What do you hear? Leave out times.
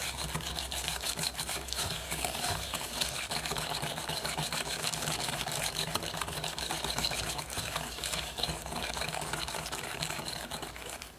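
Wire whisk beating egg yolk and sugar in a glass bowl: a fast, steady scraping and clicking of the wires against the glass.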